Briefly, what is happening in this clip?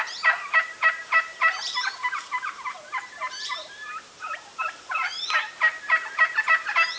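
A flock of wild turkeys calling without a break.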